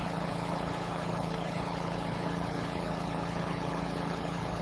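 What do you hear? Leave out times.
Small stationary engine running steadily at constant speed, driving a fish-feed pellet machine under load as it is fed a dry mix and extrudes pellets.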